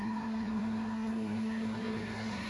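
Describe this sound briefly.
A steady machine hum holding one constant pitch with several overtones, like an idling engine or a running motor.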